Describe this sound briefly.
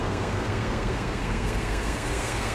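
Steady road traffic noise from passing vehicles.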